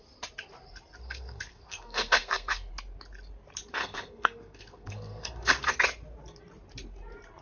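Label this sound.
eating snails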